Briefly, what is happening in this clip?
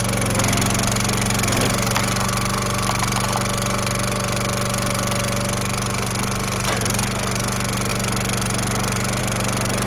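Small gasoline engine on a Dirty Hand Tools log splitter starting up.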